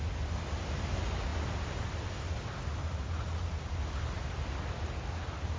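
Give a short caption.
Steady deep rumble under a rushing, wind-like noise: a film teaser's sound-design ambience.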